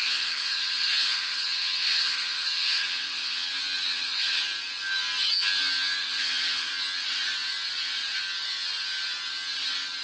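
Electric hair clippers running steadily while being run over a scalp, with one brief click a little past halfway.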